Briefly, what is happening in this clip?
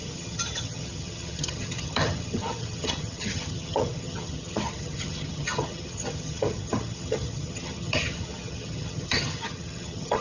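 Wooden spoon stirring diced sausage and vegetables in a nonstick pot: irregular light knocks and scrapes against the pot.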